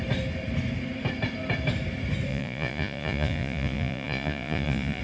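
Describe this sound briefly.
Class 390 Pendolino electric trains passing at speed, their wheels clicking steadily over the rail joints under a steady whine.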